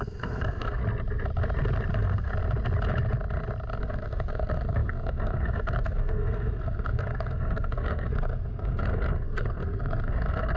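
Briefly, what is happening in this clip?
Hang glider on its wheeled launch cart rolling across grass under scooter tow: a loud, steady rumble with wind noise and a droning tone underneath.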